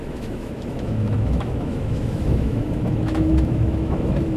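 Motorhome driving, heard from inside the cab: a steady low engine and road rumble with a faint engine hum that rises a little past the middle, and scattered light ticks.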